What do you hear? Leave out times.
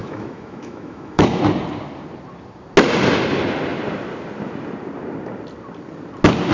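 Dominator Devil's Fury firework cake firing aerial shells.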